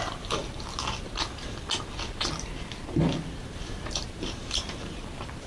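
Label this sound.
rooster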